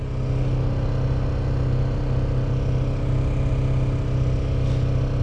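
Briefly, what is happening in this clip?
Kawasaki Ninja 250 motorcycle's parallel-twin engine running steadily at low revs.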